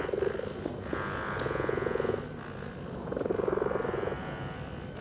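Bob and Brad Q2 mini massage gun running at its strongest setting against the calf muscle: a rapid buzzing pulse that swells and eases in stretches of about a second.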